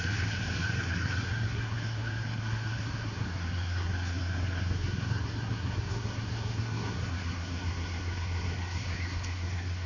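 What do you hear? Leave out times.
A heavy engine running steadily with a deep, even rumble.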